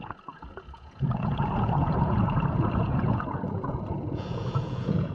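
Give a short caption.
Muffled underwater water noise, a continuous low rumble with brief dips, heard through the waterproof housing of a camera carried by a swimming spearfishing freediver.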